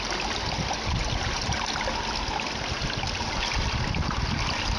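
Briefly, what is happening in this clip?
Floodwater running steadily down through a storm drain grate, with small splashes as a hand works in the water clearing debris from the grate.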